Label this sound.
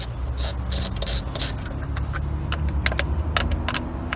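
ratchet wrench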